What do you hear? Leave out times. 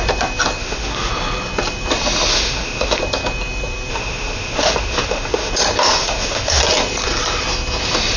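Packaging being handled: a white paperboard box opened and a clear plastic blister tray lifted out, making intermittent rustling with scattered sharp clicks and crinkles.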